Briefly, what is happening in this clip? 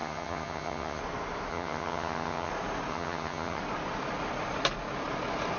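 Volvo BM L70 wheel loader's six-cylinder Cummins diesel engine idling steadily. A single sharp click cuts through it past the two-thirds mark.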